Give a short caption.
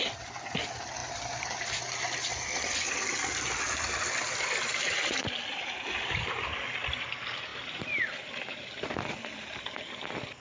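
Water running and gushing in a small irrigation ditch.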